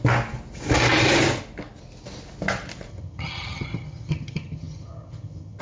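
Handling noises as tools are set down on a concrete floor: a sharp knock, a louder half-second rush of noise about a second in, another knock, then a brief scraping rustle and a few light clicks.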